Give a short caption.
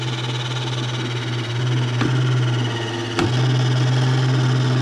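Radio Shack Robotic Banker toy robot arm running through its coin-fetching cycle.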